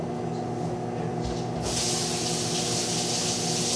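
Microwave oven running with a steady hum. About two seconds in, a loud rushing hiss starts, the loudest sound here, and cuts off near the end.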